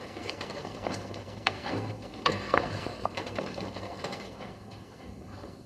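Wooden spoon stirring strawberry jam boiling in a pot, with a steady sizzle of bubbling and a few sharp knocks in the first three seconds.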